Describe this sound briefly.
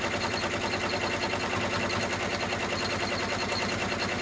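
Computerised embroidery machine stitching at a steady, fast rate.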